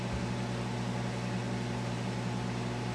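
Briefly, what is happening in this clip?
Microwave oven running: a steady, unchanging electrical hum with a whirring noise behind it.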